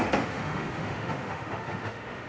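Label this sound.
steam train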